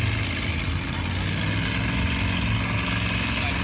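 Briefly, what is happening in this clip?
Drag-race cars running at the starting line with a loud, loping rumble.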